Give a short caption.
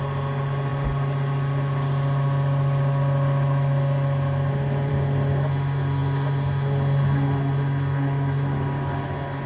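A CNC machine running a PCB milling test, its motors giving steady humming tones.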